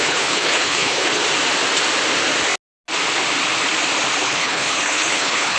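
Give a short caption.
Shallow rocky stream flowing over stones.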